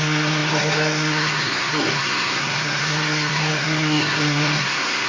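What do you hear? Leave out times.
Electric sander running with a stainless-steel wet-and-dry vacuum drawing off the dust, a steady rushing whoosh throughout. Over it, a low hum drops out and returns several times.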